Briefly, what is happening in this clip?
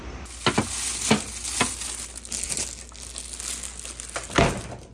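Plastic crinkling and a few sharp knocks as things are handled at an open refrigerator.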